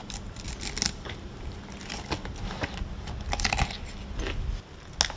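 Fillet knife slicing up the belly of a mutton snapper into the gills: irregular crunching and crackling as the blade cuts through flesh and bone, with a sharp click about five seconds in.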